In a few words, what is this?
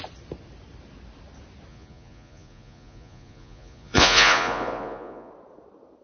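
rifle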